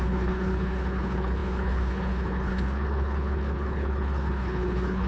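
Diesel engine of an old P&H crawler excavator running steadily while the machine travels on its tracks, heard close up from on the machine. The sound cuts in suddenly just after the start.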